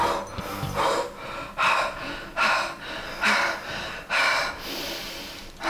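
A person breathing heavily in a steady rhythm, about one loud breath every 0.8 seconds.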